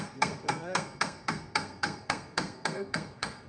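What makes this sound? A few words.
hammer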